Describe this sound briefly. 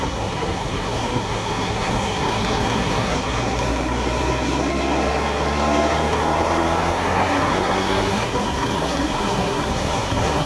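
Motorcycle engine running under load with heavy wind rush over the bike-mounted microphone.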